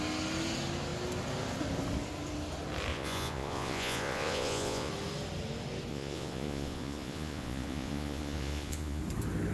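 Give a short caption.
Cars accelerating hard through an intersection one after another, engines revving up and dropping back as they shift.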